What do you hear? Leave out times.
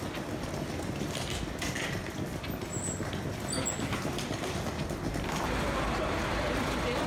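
Busy airport terminal hall: a steady murmur of voices and the low rumble of suitcase wheels rolling on a hard floor, with a few sharp clicks.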